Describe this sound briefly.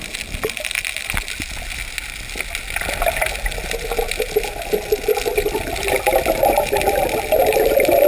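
Water heard through an underwater camera.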